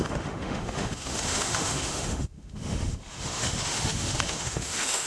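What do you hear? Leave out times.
Wind rushing over the microphone of a camera carried by a skier moving downhill, mixed with the scraping hiss of skis on snow.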